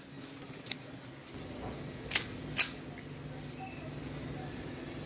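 A few sharp clicks from a locally made pistol being handled and readied to fire, over a low steady hum that comes in about one and a half seconds in.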